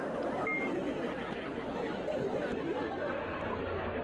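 Overlapping chatter of many voices, with no single voice or words standing out, and a brief high beep about two-thirds of a second in.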